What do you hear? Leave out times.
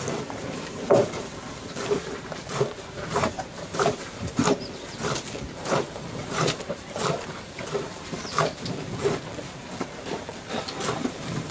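Milk squirting into a steel pail as a cow is milked by hand.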